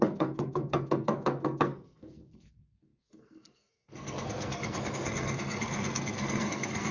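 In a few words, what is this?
lathe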